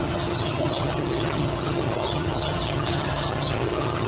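Small birds chirping and twittering again and again in the background, over a low steady hum.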